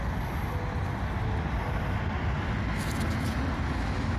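Steady low rumble of road traffic, with a few faint high clicks about three seconds in.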